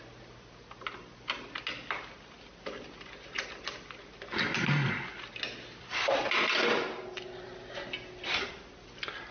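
Hands working on tractor wiring with small hand tools: scattered light clicks and rattles of wires, meter probe and pliers, with a louder rattle about six seconds in.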